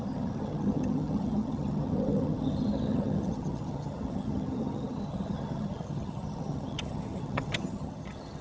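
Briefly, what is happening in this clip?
Fallow deer buck groaning in the rut.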